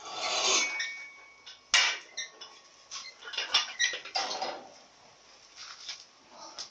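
Irregular metal clanks and knocks, with a brief ringing tone, as a homemade steel-pipe training frame on wheels is lifted, shifted and set down.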